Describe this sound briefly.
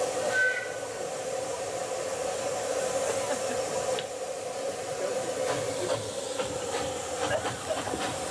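Narrow-gauge steam tank locomotive hissing steadily as it draws slowly past close by, with steam escaping around its cylinders.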